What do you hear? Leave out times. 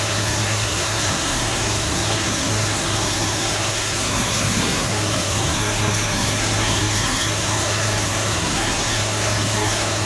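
A light aircraft's engine and propeller droning steadily, heard from inside the cockpit, with a strong low hum and no change in pitch.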